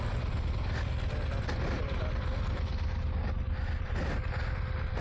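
Adventure motorcycle ridden along a rough dirt track: the engine runs steadily at low speed under a loud low rumble, with frequent small knocks and rattles.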